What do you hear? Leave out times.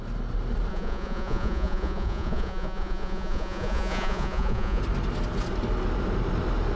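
Engine and road noise heard inside a Jeep Grand Cherokee towing a caravan uphill: a steady low rumble.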